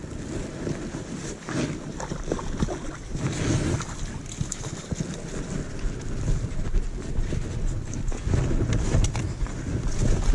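Wind buffeting the microphone with a low rumble, over rustling of bankside plants and clothing and scattered clicks and knocks from a fishing rod and landing net being handled.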